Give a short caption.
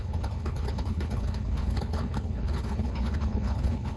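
1962 Chevrolet Biscayne drag car's 409 V8 running at a steady idle, loud through its exhaust with the electric cutout butterfly valve in the pipe.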